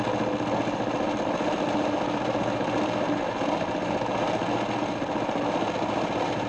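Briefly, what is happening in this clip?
Small metal lathe running steadily under power, its motor and drive humming while the tool cuts a spinning acrylic blank.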